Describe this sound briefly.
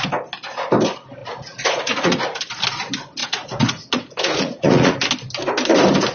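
Heavy rain drumming on a car's roof and windshield, heard from inside the cabin as a dense, irregular patter of sharp hits.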